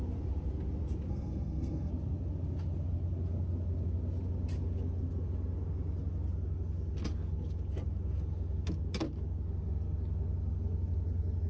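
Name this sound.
machine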